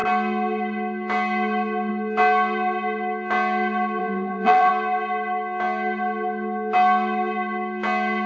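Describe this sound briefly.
Cast steel church bells ringing up close inside the bell tower.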